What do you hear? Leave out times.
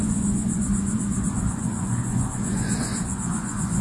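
Insects chirring in a steady, high-pitched, fast even pulse, over a low steady hum.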